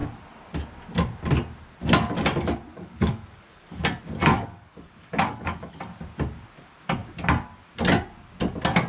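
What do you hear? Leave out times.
Metal log clamp on a sawmill bed being worked by hand against a wooden log: a series of about twenty short clanks and knocks, irregularly spaced.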